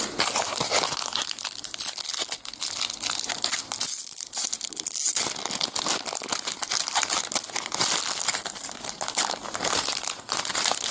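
Foil wrapper of a trading card pack crinkling and tearing as it is ripped open by hand, a dense, irregular crackle that stops near the end.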